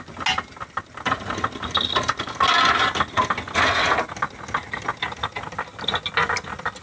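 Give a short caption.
Carette tinplate water elevator toy running: its bucket chain and gearing clatter in a fast, steady run of small metallic clicks. A few short splashes of water come through as the buckets scoop and tip their load.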